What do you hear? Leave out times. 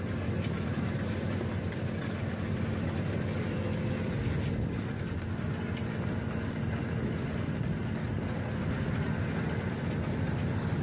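Steady machine noise of a watermelon harvesting rig: the truck's engine and the belt conveyor running, with a continuous rumble and clatter.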